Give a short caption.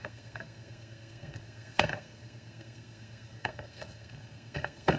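Short sharp knocks and clatters as a round painted board is handled on a metal wire rack. The knocks come singly and in small groups.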